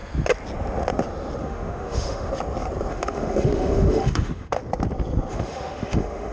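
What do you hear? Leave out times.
Skateboard wheels rolling with a steady rumble.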